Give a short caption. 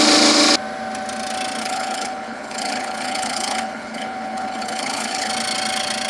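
Wood lathe running with a steady motor hum while a hand-held turning tool cuts a spinning beech cylinder. The cutting noise comes and goes.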